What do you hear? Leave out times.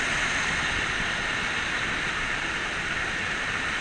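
Shallow rocky stream rushing over stones and small cascades: a steady hiss of running water.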